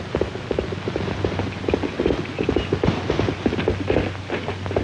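Horse hooves clopping irregularly on the ground, a run of short uneven knocks, over the steady hum of an old film soundtrack.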